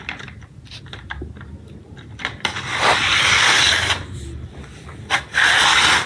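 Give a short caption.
Small LEGO machine driven by an electric motor, its plastic gears and linkages running with a rapid clattering rattle.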